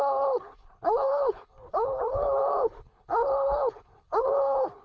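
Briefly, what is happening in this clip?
Blood-trailing dog baying at very close range.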